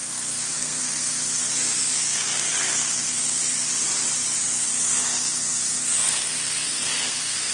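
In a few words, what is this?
compressor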